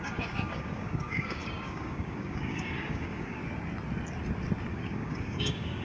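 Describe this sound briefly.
Outdoor urban ambience: a steady low rumble with a few louder swells, and faint distant voices.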